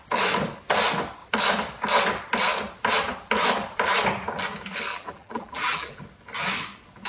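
A socket ratchet clicking in repeated raspy strokes, about two a second, as it is worked back and forth to unscrew a washing machine's 10 mm transport bolt.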